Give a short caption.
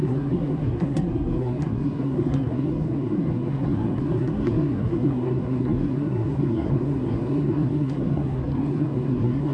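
Steady cabin noise of a Boeing 737 in flight: a constant low drone of engines and airflow heard from inside the passenger cabin.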